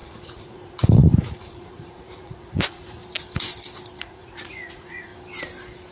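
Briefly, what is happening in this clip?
Scattered sharp clicks and light knocks of wooden boards being handled and shifted by hand.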